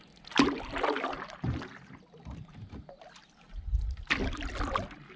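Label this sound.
canoe paddle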